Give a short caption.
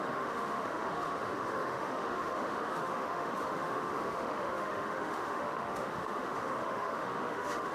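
Steady, unbroken roar of ocean surf washing onto a sandy beach.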